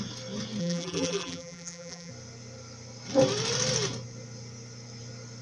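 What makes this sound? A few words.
sewing machine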